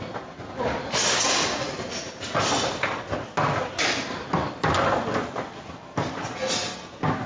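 Foosball table in play: a rapid, irregular series of sharp knocks and clacks as the ball is struck, passed and caught by the rod men and the rods bang on the table.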